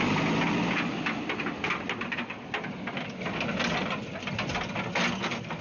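Toy wheel loader's small electric motor and plastic gearbox whirring steadily as its bucket digs into soil, with many sharp clicks and scrapes from about half a second in.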